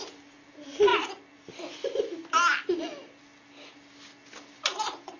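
Baby laughing in short bursts of giggles and belly laughs.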